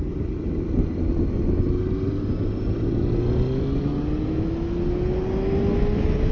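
Honda Fireblade 900's inline-four engine pulling hard under acceleration, its note rising in pitch several times with a drop between each rise as it shifts up through the gears, over wind and road noise. The rider is working the revs to bring the engine up to operating temperature.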